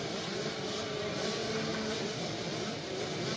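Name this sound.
motocross bikes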